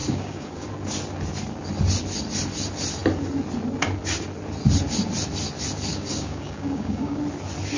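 Wooden rolling pin rolling out a disc of paratha dough on a stone countertop: soft rubbing strokes, repeated back and forth.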